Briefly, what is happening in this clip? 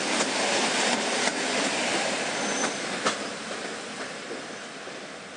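PKP EN57 electric multiple unit approaching and passing close by, its wheels clattering over the rail joints.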